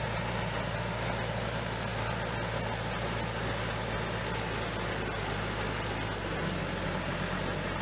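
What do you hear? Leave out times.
Tractor diesel engine running steadily under load while driving a mounted corn picker through standing maize.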